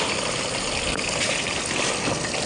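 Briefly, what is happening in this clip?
Potato chips deep-frying in a pot of hot oil: a faint, steady sizzle.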